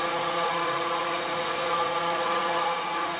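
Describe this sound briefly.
CNC router spindle running steadily at high speed while milling wet stone, a constant whine over a grinding hiss.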